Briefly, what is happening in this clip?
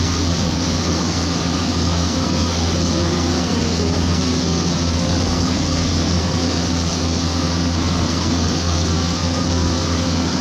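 Steady hiss of rain falling, even and unbroken, with a constant low hum underneath.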